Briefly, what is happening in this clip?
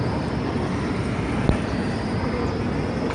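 Outdoor ambience with a steady high-pitched insect drone.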